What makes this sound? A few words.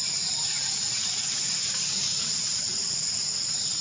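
insects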